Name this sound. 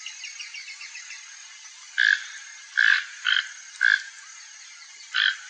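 animal calls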